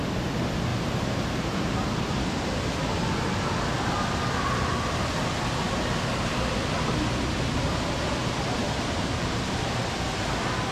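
Steady rushing of a splashing water fountain, with faint voices in the background.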